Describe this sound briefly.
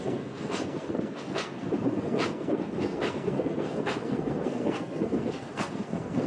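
Covered hopper cars of a freight train rolling past: a steady rumble of steel wheels on rail.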